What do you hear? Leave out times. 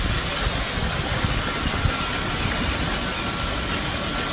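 Tunnel car wash equipment in operation: Belanger SpinLite wrap-around brushes spin against a car under water spray, giving a steady rushing wash noise over a low, fluttering rumble.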